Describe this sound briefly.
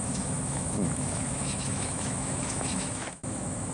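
Insect chorus in the trees and grass, a steady high-pitched drone, over a low outdoor rumble with a few faint clicks.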